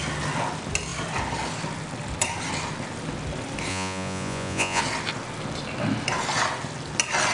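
A flat spatula stirring and scraping through thick mutton ghee-roast gravy in a kadai, over a steady sizzle of the gravy frying in ghee as it reduces toward a dry roast. Several short scrapes of the spatula against the pan come every second or two.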